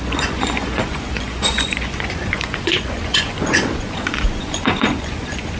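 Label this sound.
cat eating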